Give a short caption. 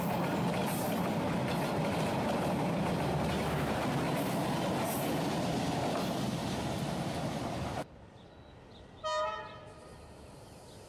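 Vietnam Railways passenger carriages roll past close by with a loud, steady rumble of wheels on the rails.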